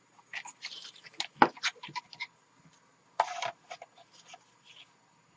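Cardstock being shifted and handled on a paper trimmer: faint paper rustles and light clicks, with a sharper click about one and a half seconds in and a short rasp near three and a half seconds in.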